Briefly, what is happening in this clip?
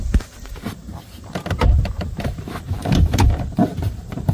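Sharp plastic clicks and knocks from the truck's lower dash trim panel being handled and pressed into its clips.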